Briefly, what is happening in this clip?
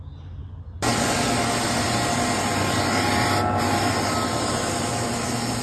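Galaxy drum floor sander running and sanding a Tasmanian oak parquet floor back to bare wood.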